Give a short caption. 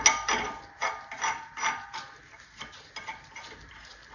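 Light metallic clicks and clinks of steel puller rods being threaded by hand into a bearing separator.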